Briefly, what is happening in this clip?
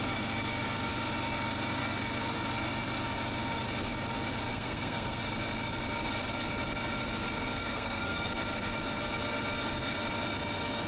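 GE ES44AC diesel-electric locomotive running steadily under power. A low engine rumble sits under a steady high whine, mixed with the road and wind noise of a car pacing alongside.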